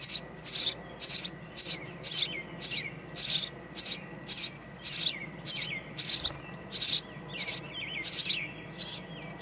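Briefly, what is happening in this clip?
Small songbird chirping repeatedly with short, sharp chirps.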